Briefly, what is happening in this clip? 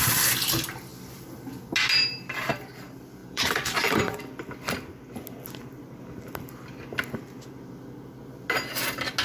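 A few sharp knocks and clicks.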